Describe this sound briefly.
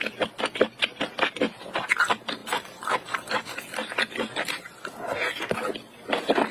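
Close-miked chewing of spicy octopus: a dense run of wet, sticky mouth clicks and smacks that continues throughout.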